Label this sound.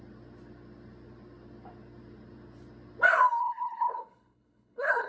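dog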